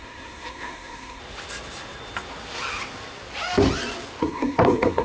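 A large board of old figured redwood being handled, knocking: one sharp wooden knock almost three and a half seconds in, then a quick cluster of knocks and clatters near the end.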